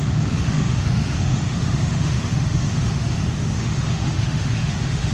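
A steady low rumble, like a motor vehicle engine idling.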